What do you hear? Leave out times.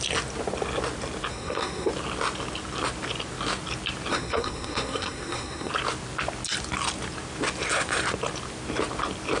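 A person chewing and crunching mouthfuls of spicy papaya salad with fermented fish, close to the microphone, with many small wet clicks and smacks.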